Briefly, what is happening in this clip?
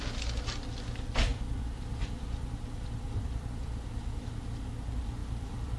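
Handling noises against a steady low hum.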